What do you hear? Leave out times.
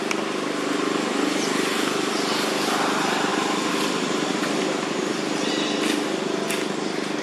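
A steady low mechanical hum, like an engine running, with a few faint short high chirps.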